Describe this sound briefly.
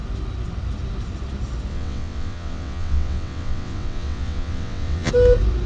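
Car driving, heard from inside the cabin through a dash-cam microphone: a steady low engine and road rumble that slowly grows louder.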